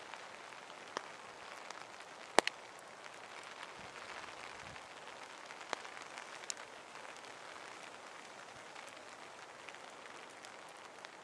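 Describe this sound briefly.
Light rain falling with a steady hiss, broken by a few sharp clicks.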